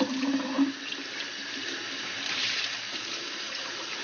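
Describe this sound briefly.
Water running from a tap into a kitchen sink.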